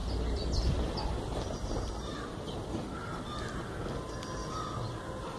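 A flock of house sparrows feeding, with short high chirps early on and sparser calls later, over a steady background hiss. A harsher cawing-type bird call is also present.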